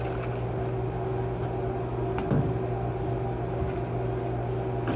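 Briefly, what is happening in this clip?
Steady low hum of workshop background noise.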